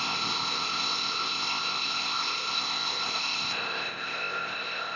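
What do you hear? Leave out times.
Jet engine idling: a steady rushing noise with several high, unchanging whine tones.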